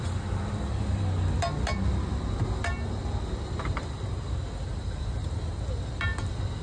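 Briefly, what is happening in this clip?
Metal cooking utensils clinking against a pan on a street-food stall's stove: several sharp clinks with a short ring.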